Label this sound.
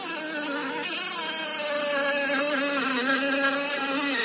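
rotary tool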